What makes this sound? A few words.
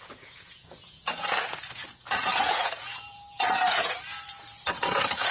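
hoe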